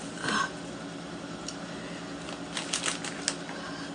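A short vocal sound about half a second in, then a quick cluster of crinkles and clicks near the end as a foil snack bag is picked up, over a faint steady hum.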